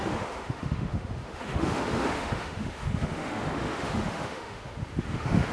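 Wind buffeting the microphone, with a rushing noise that swells and fades every second or two.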